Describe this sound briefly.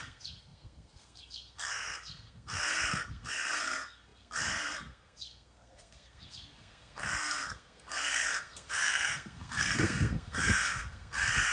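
A crow cawing over and over.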